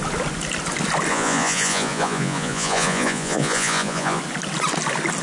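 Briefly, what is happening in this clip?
Kayak paddle blades dipping and splashing through calm water in a steady run of strokes, with water running off the blades.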